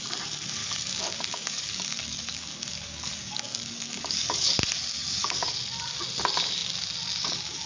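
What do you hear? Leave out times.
Masala-coated fish pieces sizzling steadily as they shallow-fry in oil in a nonstick pan, with a metal turner scraping and clicking against the pan now and then as the pieces are flipped.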